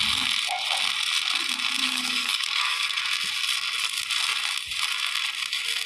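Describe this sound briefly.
Stick (shielded metal arc) welding arc burning on steel: a steady, crackling hiss.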